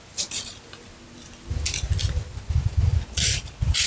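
Footsteps on a concrete path and handling bumps from a handheld camera being moved. It is quiet at first with a few light clicks, then irregular low thumps set in with a sharp scuff near the end.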